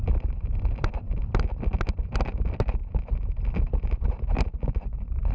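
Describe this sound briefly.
Small motorbike engine running steadily while riding over a rough dirt track, with frequent knocks and rattles from the jolts.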